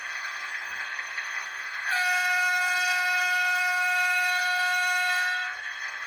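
Sound decoder of a Fleischmann N gauge DR class 112 (ex-V100) diesel locomotive model sounding its long horn through the model's small speaker. The horn is one steady note that starts about one and a half seconds in and holds for about three and a half seconds before cutting off, over a steady hiss.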